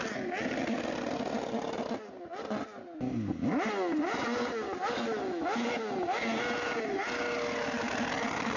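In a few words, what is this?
motorcycle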